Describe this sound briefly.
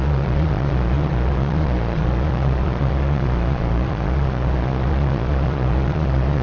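Passenger ferry's engines running steadily at cruising speed, a low drone with a regular throb, over the rush of water churned up in the wake.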